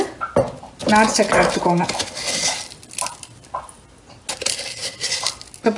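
Metal spoon scooping powdered jaggery from a steel tin and scattering it over the puttu: scraping and rustling, with a few sharp clicks of metal on metal.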